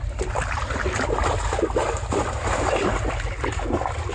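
Feet wading through shallow water among rice stubble: a steady run of small, irregular splashes and sloshes.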